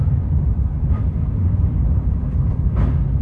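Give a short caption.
Takao Tozan Railway cable car running downhill through a tunnel, heard from on board.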